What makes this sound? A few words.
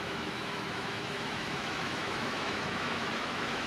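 diesel locomotive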